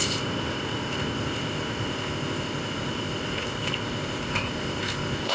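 A person eating pho: rice noodles slurped off chopsticks, with a soft tick of the chopsticks in a glass bowl. A short, sharp eating noise near the end is the loudest sound.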